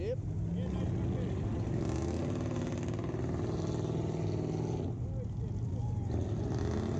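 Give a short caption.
ATV engines running and revving through mud, the nearest one carrying the camera.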